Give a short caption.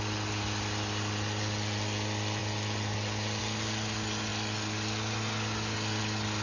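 Open automotive engine driving a wooden river boat, running loud and steady at cruising speed through a short upright exhaust pipe.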